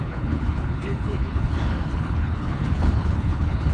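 Interior rumble of a VDL Bova Futura coach on the move: steady low engine and road noise heard from a passenger seat.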